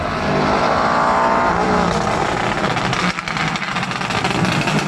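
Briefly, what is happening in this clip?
Subaru Impreza rally car's engine revving hard, its pitch climbing and dropping several times with gear changes and lifts for the corners, with a few sharp cracks in between.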